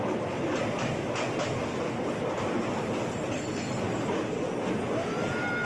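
Passenger train running on the track: a steady rumble of wheels with clacks from the rail joints, and a thin wheel squeal that sets in near the end.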